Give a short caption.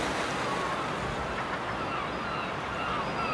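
A flock of gulls calling.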